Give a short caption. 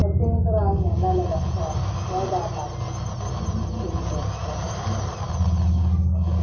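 Corded electric drill boring into a car side mirror's folding mechanism.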